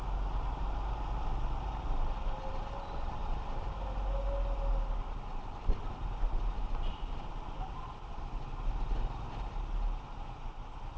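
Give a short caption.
A motorcycle riding in road traffic, heard from an action camera on the bike or rider: a steady low wind rumble on the microphone, with engine and traffic noise.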